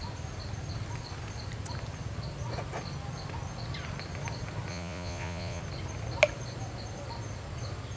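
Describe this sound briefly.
Outdoor forest ambience around a macaque mother and her nursing newborn: a steady low rumble, insects trilling faintly in a fast pulse, a few sharp clicks and faint brief squeaks or chirps.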